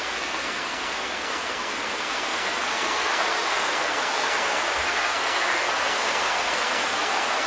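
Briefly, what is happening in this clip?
Steady rain falling with a constant hiss.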